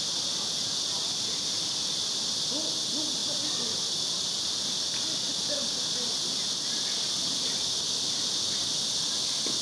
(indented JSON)
{
  "title": "대한민국 서울특별시 서초구 양재동 126-1 - Yangjae Citizens Forest, Tennis Court, Magpie, Cicada",
  "date": "2019-08-07 14:03:00",
  "description": "Yangjae Citizens Forest, Tennis Court, Magpie, Cicada\n양재시민의숲, 테니스치는 사람들, 까치, 매미",
  "latitude": "37.47",
  "longitude": "127.04",
  "altitude": "24",
  "timezone": "Asia/Seoul"
}